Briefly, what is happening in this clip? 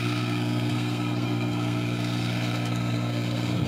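Engine running at a steady speed, a constant deep drone.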